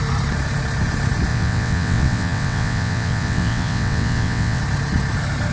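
Kubota combine harvester's diesel engine running steadily while the machine stands still, a continuous even drone with no revving.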